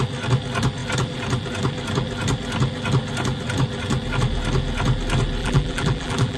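Domestic electric sewing machine running steadily, basting at a long stitch length through thick faux leather backed with foam, its needle making a fast, even rhythm of strokes.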